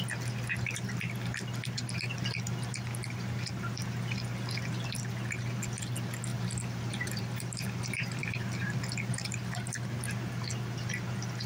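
A cat eating soft food from a bowl: faint, irregular wet licking and chewing clicks that come in runs and thin out toward the end, over a steady low hum.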